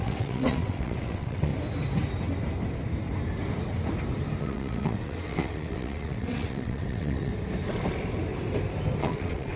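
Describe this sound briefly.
Passenger train running on the Thai–Burma railway, heard from aboard: a steady low rumble of the carriage with scattered sharp wheel clicks over the rail joints.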